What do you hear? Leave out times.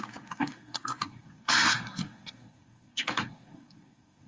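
Typing on a computer keyboard.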